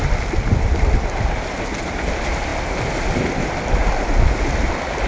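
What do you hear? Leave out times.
Sea waves washing against a rocky shore, a steady wash of water noise.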